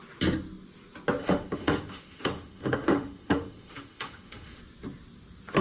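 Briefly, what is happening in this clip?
Fuel sender cover plate being handled and set down over the studs of a metal fuel tank's sender flange: a series of irregular sharp knocks and clacks, metal against metal.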